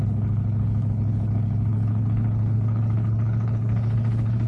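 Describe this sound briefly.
Car engine exhaust through newly fitted MagnaFlow mufflers, heard from inside the cabin while driving: a loud, steady low drone.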